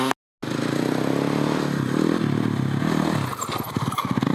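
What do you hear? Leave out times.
Dirt bike engine revving, its pitch rising and falling over and over as the throttle is worked.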